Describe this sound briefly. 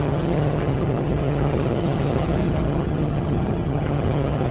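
Honda scooter ridden along a road, its small engine running steadily under a strong low rumble of moving air and road noise.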